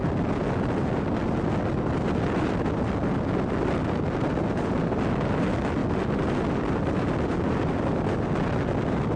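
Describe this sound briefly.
Steady rush of wind on the microphone over the rolling noise of a passenger night train running at speed, heard from the carriage side at a window.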